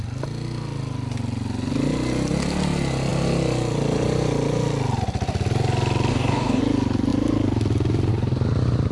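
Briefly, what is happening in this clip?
Dirt bike engines running under load as the bikes climb a steep forest trail, the pitch rising and falling again and again with the throttle.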